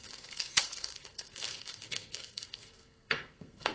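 Thin plastic wrapper crinkling and crackling as a camera battery is unwrapped by hand, with one sharper crackle about a second in. Two short knocks near the end.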